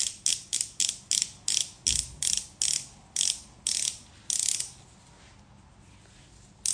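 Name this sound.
cuticle oil pen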